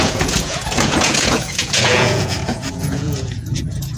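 Puppies on leashes moving about, with rustling and clinking from the leashes and handling, and a faint dog whine.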